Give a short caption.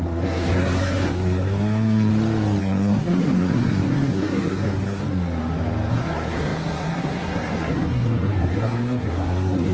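Several demolition derby cars' engines revving up and down at once, their pitches rising and falling and overlapping as the cars race and spin on a dirt track, with a few short bursts of louder noise.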